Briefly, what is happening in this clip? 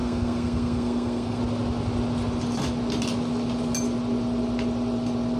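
A steady mechanical hum with a fixed low tone fills the room, with scattered small clicks and smacks of people eating duck meat off the bone by hand.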